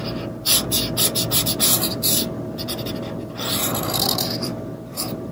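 Sharpie marker tip scratching faintly on paper while drawing: a run of quick short strokes about a second in, then a longer stroke around four seconds in.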